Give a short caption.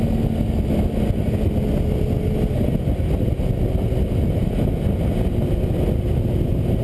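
Kawasaki Z750's inline-four through an aftermarket Scorpion exhaust, heard at highway speed under heavy wind noise on the bike-mounted camera.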